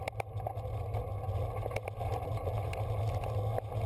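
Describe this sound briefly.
Steady wind rushing over a bike-mounted camera's microphone, mixed with the rumble of a road bike's tyres on a rough, gravelly road and small rattling clicks.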